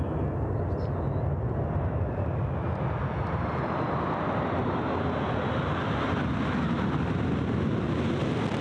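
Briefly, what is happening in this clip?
C-17 Globemaster III jet transport landing on a dirt strip, its four turbofan engines running with a loud, steady rumble.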